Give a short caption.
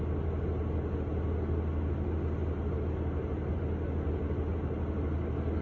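2009 Orion VII Next Generation hybrid bus, with a Cummins ISB 6.7 diesel and BAE HybriDrive system, running steadily with a constant low drone.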